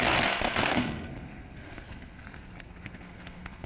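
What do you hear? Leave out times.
Ground fountain firework spraying sparks.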